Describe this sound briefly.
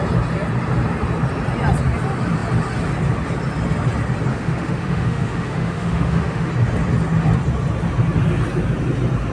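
Steady engine and road rumble heard from inside a moving vehicle on a highway.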